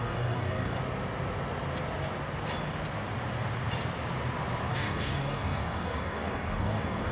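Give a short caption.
Canadian Pacific SD40-2 diesel locomotive, with its EMD 16-cylinder 645 engine, running as it leads a short yard transfer past, getting louder as it comes closer.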